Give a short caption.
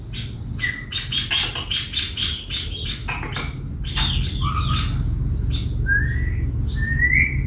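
A small cage songbird chirping.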